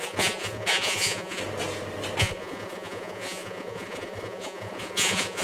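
Soft rustling and brushing of a padded snowman costume's fabric as its wearer turns and moves: a handful of brief rustles in the first half.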